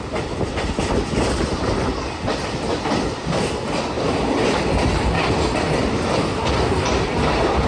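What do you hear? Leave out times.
Passenger train running at speed, heard from an open coach doorway: a steady rumble and rush of wheels and air, with a rapid, irregular clatter of wheels over the rail joints.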